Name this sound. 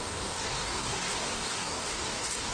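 leaves rustling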